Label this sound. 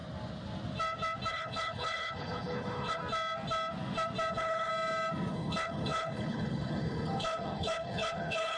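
vehicle horn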